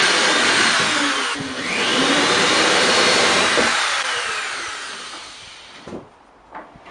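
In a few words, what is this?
electric drill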